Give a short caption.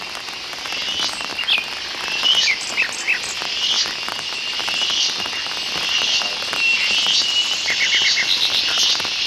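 A dense, steady, high-pitched chorus of forest insects, with short bird chirps scattered through it.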